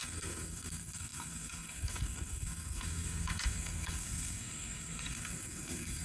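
Scattered small clicks and ticks of a flathead screwdriver turning the set screw in a brass wire coupler, tightening it to join the galvanized line to the copper antenna wire. The clicks come irregularly, a dozen or so, over a faint low rumble.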